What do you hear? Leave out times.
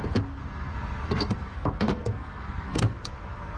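Hydrogen dispenser nozzle being handled and locked onto a Toyota Mirai's fuel receptacle, with several sharp clicks and knocks.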